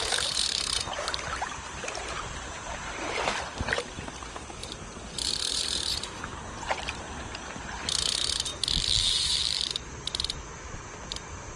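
Fly reel's click-and-pawl drag ratcheting in several short spells while a hooked trout is played, over a steady low rumble.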